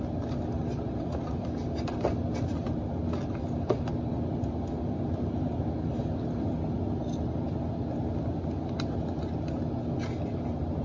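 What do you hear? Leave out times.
Steady low rumbling hum with a constant tone throughout.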